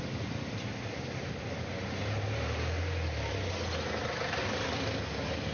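Low, steady rumble of a motor vehicle engine running close by, swelling for about a second some two and a half seconds in.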